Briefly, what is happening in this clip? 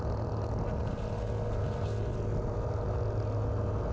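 Coleman CT200U minibike's single-cylinder engine, fitted with a power-up kit and RLV silencer, running steadily at cruising speed.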